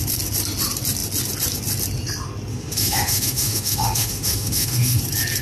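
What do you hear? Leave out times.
Block of cheese grated on a stainless steel box grater: quick repeated rasping strokes.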